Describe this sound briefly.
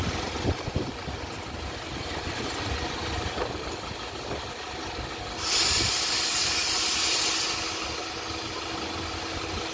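Street traffic with a heavy vehicle's engine idling close by, a steady low rumble.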